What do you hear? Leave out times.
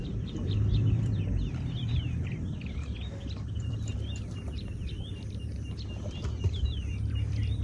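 Small birds chirping again and again.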